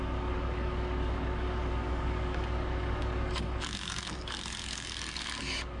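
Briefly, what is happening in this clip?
Cordless Makita impact driver hammering long screws into a heavy rough-sawn timber fascia board, a steady rattling buzz with a few short stops and clicks along the way.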